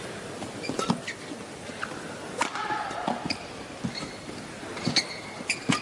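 Badminton rally: sharp cracks of rackets striking the shuttlecock about once a second, with court shoes squeaking on the mat and a low crowd murmur under it.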